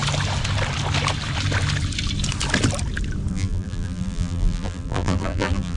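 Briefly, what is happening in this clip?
Fishing kayak on the water: water splashing against the hull, with a steady low hum underneath and a few sharp knocks.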